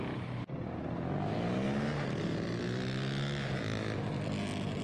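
Small off-road engine pulling hard under throttle. Its pitch climbs for about two seconds, drops sharply near four seconds in, then holds steady. There is a brief cut in the sound under a second in.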